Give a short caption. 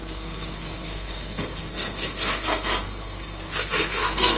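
Carving knife slicing through a braised veal roast and scraping against a wooden cutting board: a few short, scattered strokes over a faint steady hiss.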